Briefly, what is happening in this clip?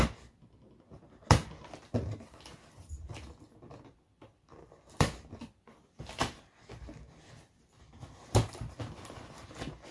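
Cardboard shipping box being opened by hand: packing tape picked at and peeled off, with faint rustling and about six sharp knocks and taps of hands on the cardboard spread through.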